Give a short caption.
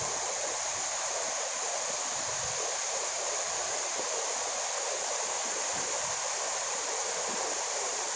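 Small waterfall splashing down a rock face onto stones and into a shallow pool: a steady rushing hiss of falling water.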